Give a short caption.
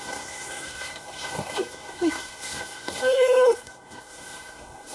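A child's voice.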